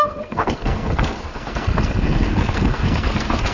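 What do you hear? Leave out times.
Mountain bike riding down a rough trail: tyres running over dirt and rocks.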